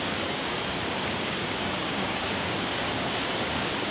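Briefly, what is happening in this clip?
Waterfall pouring over a rock face hung with icicles and splashing onto mossy boulders: a steady rush of falling water.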